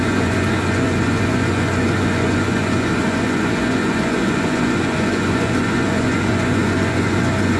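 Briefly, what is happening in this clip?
Oster stand mixer running steadily at medium-high speed, its beater whipping batter in a stainless steel bowl.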